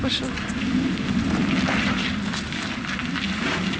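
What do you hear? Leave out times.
An SUV towing a loaded trailer drives off and turns around on a wet road: a low engine and tyre rumble that swells and fades, with crackling noise over it.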